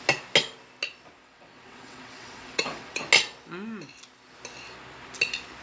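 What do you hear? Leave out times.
Metal spoon clinking and scraping against a plate as food is scooped up, in several short clusters of clinks.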